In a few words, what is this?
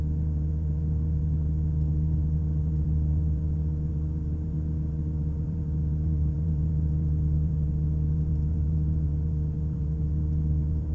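aircraft engine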